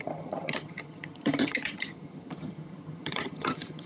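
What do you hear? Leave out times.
Makeup products being set into a clear acrylic makeup organizer, clicking and tapping against the plastic. The taps come scattered and irregular, several in quick little clusters.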